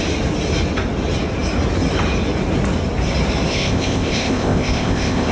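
New York City subway train running, heard from inside the car: a loud, steady rumble with faint clicks from the wheels on the rails.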